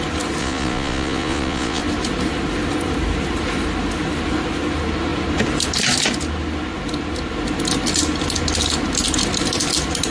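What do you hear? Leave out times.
A steady hum with scattered clicks and rustles of a phone being handled close to the microphone.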